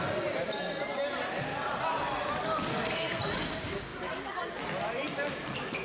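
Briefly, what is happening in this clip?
Indoor football match in a large echoing sports hall: the ball thumping off feet and the wooden floor, short high squeaks of shoes on the floor, and players' voices calling out, all ringing in the hall.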